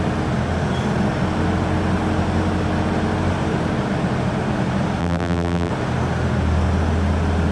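Bobcat telehandler's diesel engine running steadily, with a low hum that grows stronger about two-thirds of the way through as the boom holds a concrete skip.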